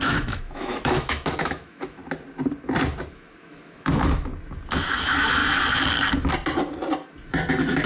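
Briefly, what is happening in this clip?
Milwaukee M18 cordless impact driver with a socket, tightening the bolts of a roof-rack mount.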